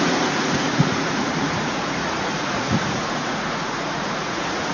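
Wind rushing steadily through leafy garden shrubs, a continuous noisy rush. A faint low hum fades out in the first two seconds, and there are two brief thumps, about a second and about three seconds in.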